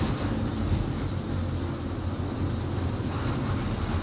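Intercity bus driving at speed, heard from inside the cabin: a steady engine drone with road and wind noise.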